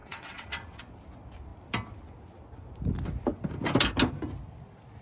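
Flexible off-road fender flare being bent and pressed against a Jeep Wrangler's rear wheel arch: light clicks and knocks, with a louder flurry of knocks and rattles about three to four and a half seconds in.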